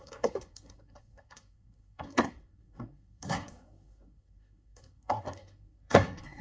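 Light clicks and knocks of a plastic food container and a kitchen cabinet being handled. About six seconds in, a microwave door shuts with a loud thunk. Then come a couple of button beeps and the steady hum of the microwave oven starting to run.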